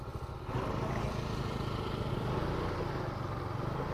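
Motorcycle engine running under way; about a second in the throttle opens and the engine gets louder, then holds at the higher level.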